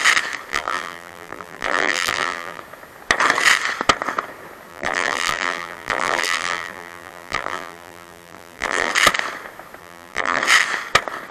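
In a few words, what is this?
firework battery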